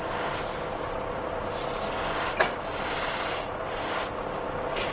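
Nickel-plated scissor halves being handled at a workbench: soft scraping and rustling that comes and goes every second or two, with one sharp metal click about two and a half seconds in, over a steady background hum.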